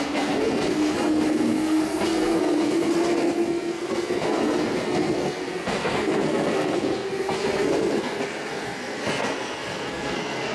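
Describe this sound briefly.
JR West 221 series electric multiple unit pulling away and gathering speed.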